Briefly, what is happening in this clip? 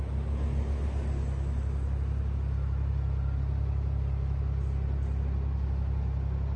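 A large vehicle engine running steadily at low revs, a deep even drone.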